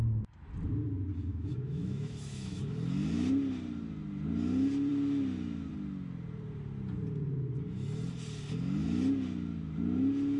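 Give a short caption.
Audi SQ5 TDI's 3.0 V6 diesel with its exhaust sound actuator set to medium.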